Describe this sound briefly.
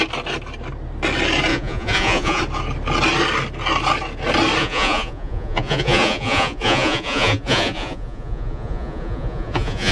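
Ice scraper scraping frost off a car windscreen in quick back-and-forth strokes, heard from inside the car, with short pauses between runs. A low steady hum runs underneath.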